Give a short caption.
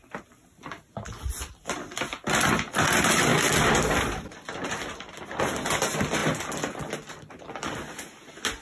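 Plastic wrapping on a rolled Casper foam mattress crinkling and rustling as the mattress is handled on the wooden bed slats, in irregular spells.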